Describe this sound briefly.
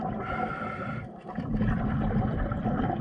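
A diver breathing underwater.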